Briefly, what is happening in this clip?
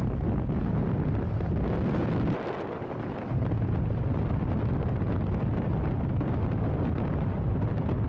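Wind buffeting a phone's microphone on a moving motorcycle, with the motorcycle's engine and road noise underneath.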